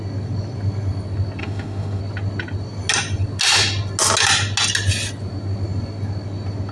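Kitchen handling noise: a few short scraping and rustling sounds between about two and a half and four and a half seconds in, the sharp first one the loudest. A faint low steady hum runs underneath.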